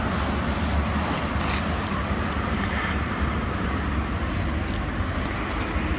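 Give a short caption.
Steady low rumble of road traffic from a nearby city street.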